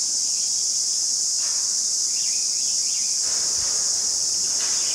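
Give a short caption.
Steady high-pitched chorus of insects, unbroken throughout, with a few faint soft taps and rustles scattered through it.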